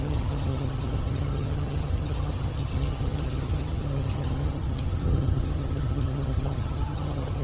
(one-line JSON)
{"title": "Berlin, Plänterwald, Spree - winter evening ambience", "date": "2018-02-09 18:35:00", "description": "place revisited on a winter Friday evening. No sounds from coal freighters shunting, but the busy concrete factory\n(SD702, MHK8020 AB)", "latitude": "52.49", "longitude": "13.49", "altitude": "23", "timezone": "Europe/Berlin"}